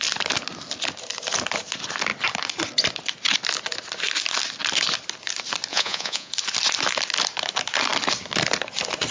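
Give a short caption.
Foil trading-card pack wrapper crinkling and crackling as gloved hands handle it and tear it open, a dense, continuous run of rustles and crackles.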